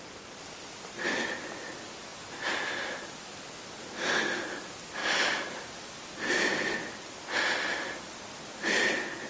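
A person's breathing close to the microphone: short hissy breaths in and out, about one every second or so, each carrying a faint whistle.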